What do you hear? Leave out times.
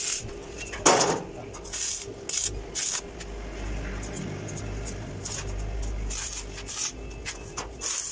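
Irregular scraping, rubbing and short knocks of steel being handled and worked on a spiral-stair frame, with a faint steady hum underneath.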